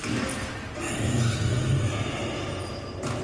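Horror film soundtrack played over speakers in a gymnasium: a hissing wash with a low rumble that swells about half a second in, and a sharp hit near the end.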